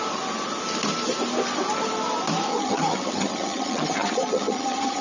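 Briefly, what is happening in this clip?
Hen pecking at her own egg in a straw nest box.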